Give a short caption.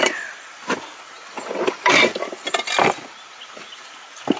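Scattered sharp clicks and knocks of hands handling things on the ground, some in quick clusters.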